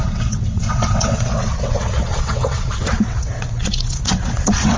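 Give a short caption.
Live eels writhing in a plastic bucket of muddy water: wet slithering, squelching and sloshing, with scattered sharp knocks and taps.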